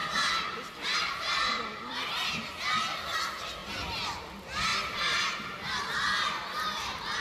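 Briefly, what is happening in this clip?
A youth cheer squad shouting a cheer in unison.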